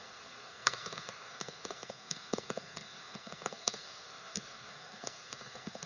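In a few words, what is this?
keyboard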